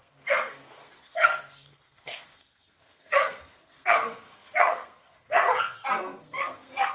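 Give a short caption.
Dog barking repeatedly.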